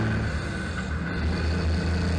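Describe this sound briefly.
Semi truck's diesel engine running steadily at highway speed, its pitch shifting a couple of times early on, over continuous road and tyre noise.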